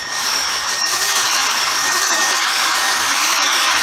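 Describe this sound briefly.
Cordless 12-volt variable-speed polisher buffing scratches out of motorcycle clear coat.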